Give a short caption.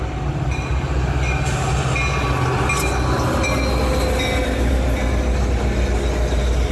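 Metra commuter train of bilevel gallery cars passing close by at speed: a steady loud rumble and clatter of wheels on the rails.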